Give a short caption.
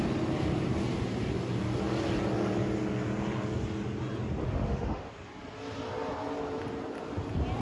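A pack of sport modified race cars running laps on a dirt oval, the engines' note rising and falling as they circle.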